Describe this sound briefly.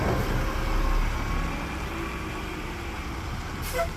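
Front-loader garbage truck running, growing louder as it pulls up, with several sharp metal bangs and hisses as its forks engage a dumpster. A steady whine from the hydraulics follows as the arms lift the dumpster over the cab.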